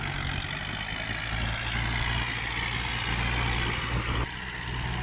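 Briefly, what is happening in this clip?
The diesel engine of a 45 hp four-wheel-drive Kubota tractor running steadily under load, as the tractor works a rear implement through a flooded, muddy paddy field.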